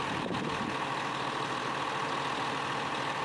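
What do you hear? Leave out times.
Heavy diesel truck engines idling steadily, with a faint steady whine.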